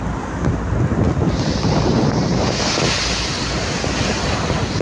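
Rough sea waves rushing and splashing against a ship's hull, with strong wind buffeting the microphone. The hiss of water grows brighter from about one and a half seconds in, and a short knock sounds near the start.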